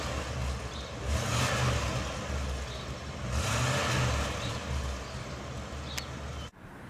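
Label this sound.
car engine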